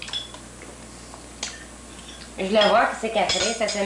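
A spoon clinking lightly against a plate a few times, then a voice rising high and carrying on from about two and a half seconds in.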